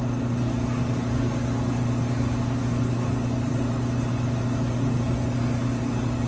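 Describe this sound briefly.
A steady low electrical hum, one even droning tone with its overtone, unchanging throughout.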